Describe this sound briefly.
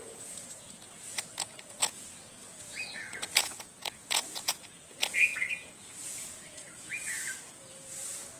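Squirrel crunching hard toast, a run of sharp irregular crunches and clicks.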